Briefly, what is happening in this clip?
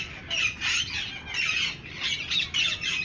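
African grey parrots squawking almost nonstop, a rapid string of harsh screeching calls with only brief lulls.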